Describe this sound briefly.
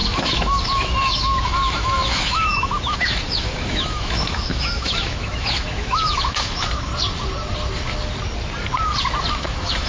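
Wild birds chirping and calling: many short high chirps and repeated hooked calls.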